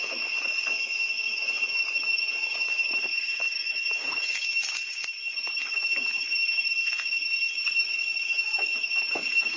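Steady high-pitched insect drone, a single unbroken tone with a fainter one an octave above, over scattered faint taps and knocks.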